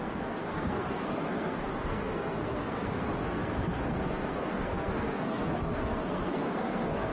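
Steady rush of a shallow river running over rocks in a riffle, with low wind rumble on the microphone.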